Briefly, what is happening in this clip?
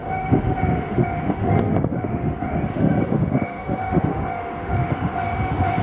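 Diesel shunting locomotive DD603 approaching at low speed with a train of tank wagons.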